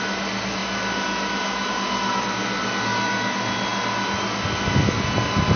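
Cooling fans of an open-frame GPU mining rig whirring steadily, with a few faint steady tones in the whir and a few low thumps near the end.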